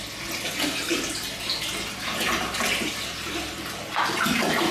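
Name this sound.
pouring water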